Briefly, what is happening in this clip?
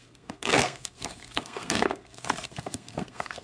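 A thick plastic military ration pouch being torn open and its plastic-wrapped contents pulled out: irregular crinkling and tearing of stiff packaging.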